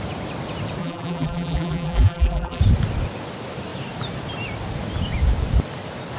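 Several birds chirping, with short calls and a few down-sliding notes, over low irregular gusts of wind buffeting the microphone.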